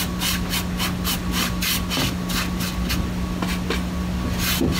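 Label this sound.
paintbrush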